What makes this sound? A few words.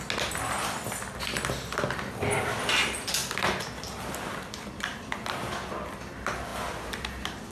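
spinning top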